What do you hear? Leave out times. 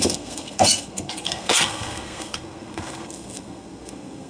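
Kitchen knife chopping food on a cutting board.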